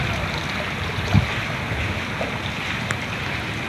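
Fast-flowing muddy floodwater rushing through a flooded street: a steady wash of noise, with a brief low bump about one and a half seconds in.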